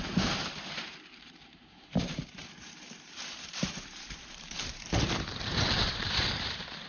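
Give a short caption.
Thin plastic shopping bag crinkling and rustling in spells as new rubber boots are pulled out of it, with a few sharp clicks and knocks.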